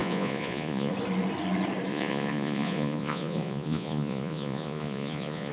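A steady low hum with scattered faint, short high chirps.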